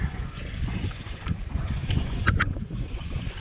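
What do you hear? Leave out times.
Wind buffeting the microphone in a low, uneven rumble.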